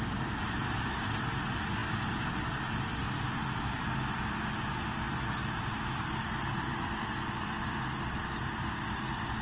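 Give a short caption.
CLAAS combine harvester running steadily while it harvests, a constant engine and threshing drone with a steady hum that slowly grows fainter as the machine moves away.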